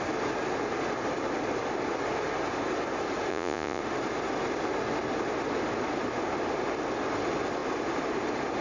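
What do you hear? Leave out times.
Hot-air balloon propane burner firing in one long continuous blast, a steady roar without a break, as the balloon is hot-inflated and the basket swings upright.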